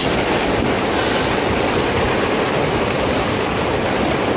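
Steady rush of a river flowing over rocks. At the very start there is a short crackly rustle from the nylon fishing net and plastic sack being handled, and a faint click comes about a second in.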